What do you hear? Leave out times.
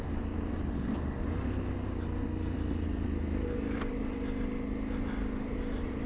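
Yamaha Ténéré 700's parallel-twin engine pulling away and accelerating through the gears.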